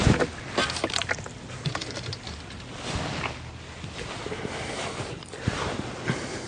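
Handling noises at the water's edge: rustling, scattered clicks and knocks, and light water sloshing as a hooked fish is lifted in a landing net and unhooked.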